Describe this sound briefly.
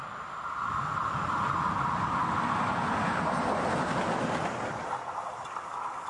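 A train passing close by, with a low rumble and a steady high whine.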